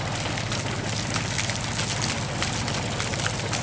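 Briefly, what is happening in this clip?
A thin stream of water splashing steadily onto sand, a fine crackling patter, over the steady hum of a small electric water pump.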